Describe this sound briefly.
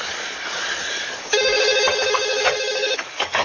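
A telephone ringing.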